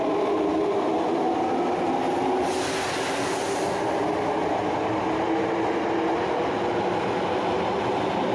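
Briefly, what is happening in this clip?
Sakaisuji Line subway train running loudly through the underground station, a steady rumble with several whining tones on top.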